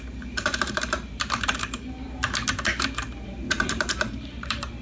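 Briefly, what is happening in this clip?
Typing on a Royal Kludge RK61 mechanical keyboard: quick runs of key clicks in short bursts, with brief pauses between them.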